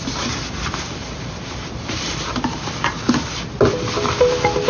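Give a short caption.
Fabric being handled quietly at a sewing machine.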